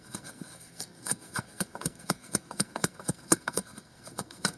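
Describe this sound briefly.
Sharpened steel edge of a Cold Steel Special Forces shovel shaving curls down a dry wooden stick to make a feather stick.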